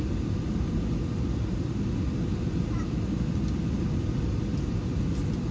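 Steady low rumble of an Airbus A321 in flight on its descent, the engines and rushing air heard from inside the cabin, with a faint steady hum.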